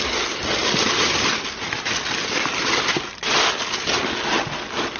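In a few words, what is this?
tissue paper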